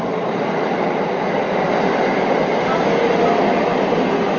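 Thunderbird limited express electric train running past close by along the platform: a steady rush of wheel and running noise that holds at one level throughout.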